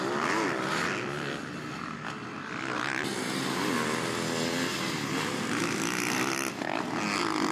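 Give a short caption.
Motocross dirt bike engine revving up and backing off over and over.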